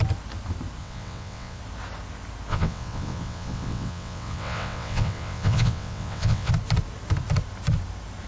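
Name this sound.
computer keyboard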